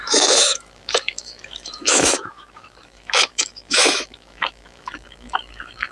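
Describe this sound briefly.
A person slurping spicy noodles close to the microphone: about five loud, short slurps, with small wet clicks of chewing between them.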